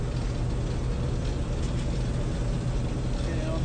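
Combine harvester running steadily while cutting wheat, heard from inside the cab as a constant low drone.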